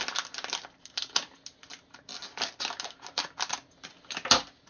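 Foil candy pouch being opened and handled: an irregular run of crinkles and small clicks, with two sharper crackles about one and a half seconds in and near the end.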